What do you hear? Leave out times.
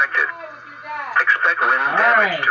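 NOAA Weather Radio broadcast voice reading a severe weather warning, sounding thin through a weather radio's small speaker.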